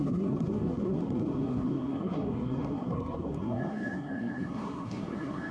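Steady low rumble of city ambience picked up by an outdoor live camera at night. Faint, steady high-pitched tones join about three and then three and a half seconds in.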